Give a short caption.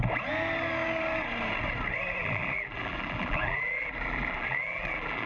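Electric RC short-course trucks (Traxxas Slash 4x4) running, their motors and gears whining in overlapping pitches that rise and fall as they accelerate and slow.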